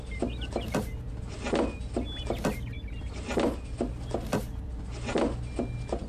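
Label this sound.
wooden sticks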